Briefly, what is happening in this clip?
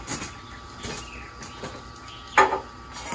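Scattered light knocks and clatter.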